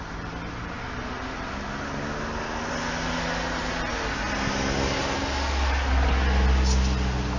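A motor vehicle's engine going by: a hum that builds over several seconds and is loudest near the end, with a deep rumble in the last couple of seconds.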